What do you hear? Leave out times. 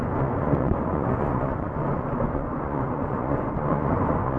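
Steady road and wind noise inside a car's cabin, cruising at motorway speed.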